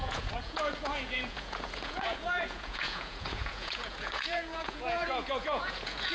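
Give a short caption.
Players shouting and calling out during a street hockey game, with repeated sharp clacks of sticks and ball striking the asphalt.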